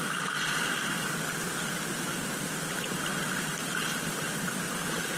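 Choppy sea water lapping and splashing close by, a steady hiss with a few faint ticks.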